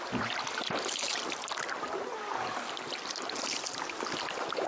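Oars of an inflatable boat being rowed, with splashing and water trickling off the blades, scattered small clicks and one sharp knock about a second in.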